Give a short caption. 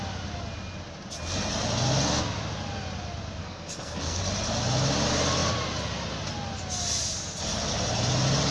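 Diesel engine of a heavy, log-loaded logging truck stuck in mud.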